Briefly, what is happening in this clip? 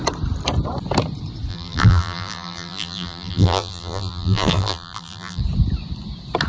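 Plastic wiffle ball bat striking wiffle balls.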